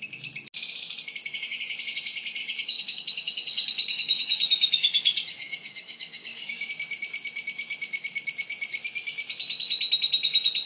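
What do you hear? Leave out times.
Masked lovebird in its violet colour form singing its long 'ngekek' chatter.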